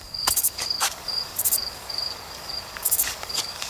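A night-time insect chorus. A cricket trills steadily while a higher insect chirp pulses about once a second. A few sharp clicks cut through, the loudest about half a second in, about a second in and near the end.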